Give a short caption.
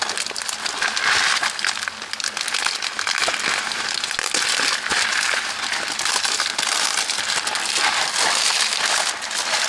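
Plastic packaging crinkling and crackling as a red instant-noodle bowl is unwrapped and its lid peeled back, in a dense run of small sharp crackles.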